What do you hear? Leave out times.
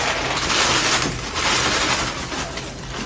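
Cereal flakes pouring from a plastic bag into a clear plastic container: a continuous dry rustle of flakes and crinkling bag that swells and eases several times.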